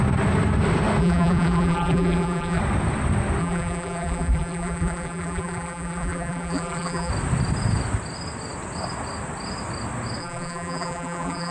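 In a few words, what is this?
cricket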